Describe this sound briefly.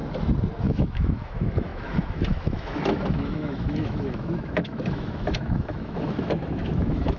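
Wind buffeting the microphone over water slapping against a small boat's hull at sea, with scattered clicks and knocks.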